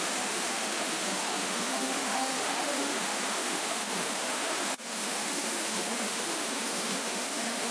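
Heavy rain pouring down onto a street, a loud steady hiss that breaks off for an instant about four and a half seconds in.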